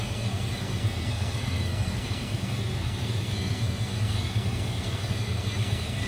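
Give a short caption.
Electric car paint polisher running steadily as the paint is machine-buffed, a constant motor hum with a thin high whine.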